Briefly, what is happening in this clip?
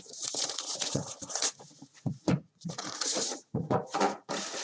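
Trading-card boxes being shifted and handled: an irregular run of knocks, taps and rustles of cardboard and packaging.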